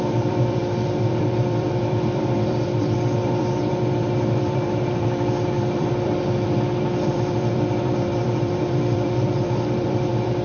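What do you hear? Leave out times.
Small lathe motor running at a steady speed with an unchanging whine and hum, spinning a resin pen blank.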